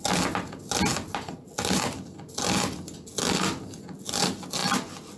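Chef's knife slicing a halved onion on a plastic cutting board: about seven cuts at an uneven pace, stopping shortly before the end.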